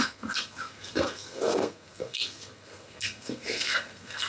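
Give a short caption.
Two people eating by hand: wet squelching as rice and dal are mixed with the fingers on steel plates, and chewing with crisp crunches of papad.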